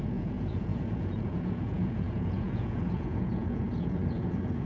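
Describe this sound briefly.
A car driving, its engine and road noise heard steadily from inside the cabin.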